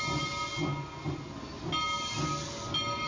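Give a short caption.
1923 Porter 0-4-0 steam locomotive working slowly forward.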